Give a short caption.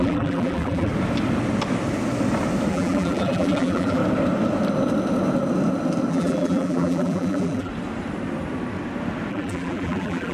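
Skateboard wheels rolling on street asphalt.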